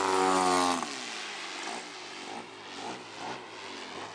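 Gas engine and propeller of a 39% Laser Z2300 giant aerobatic RC airplane running at high power. Its pitch falls over the first second, and then it drops away sharply to a fainter drone as the plane moves off.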